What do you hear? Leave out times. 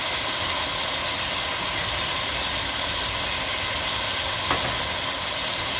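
Meat and sliced onions sizzling steadily as they fry in an aluminium kazan, an even frying hiss.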